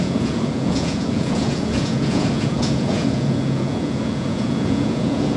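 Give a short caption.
Inside a moving bus: a steady low rumble of engine and road noise.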